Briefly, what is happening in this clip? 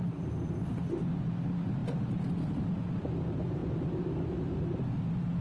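Roller coaster train running along its steel track, a steady low rumble of wheels on the rails with occasional small clacks.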